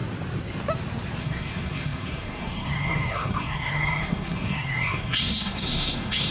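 A run of short, thin, arching chirps, some in quick pairs, followed about two thirds of the way through by three loud bursts of leafy branches rustling.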